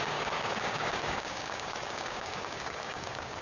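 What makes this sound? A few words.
applause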